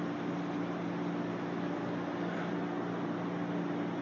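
A steady mechanical hum with a low two-tone drone, like a fan or ventilation running, and no distinct events.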